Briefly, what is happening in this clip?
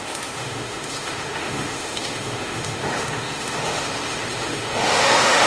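Water running from a handheld shower sprayer over hair and splashing into a shampoo basin, with scattered small clicks and taps.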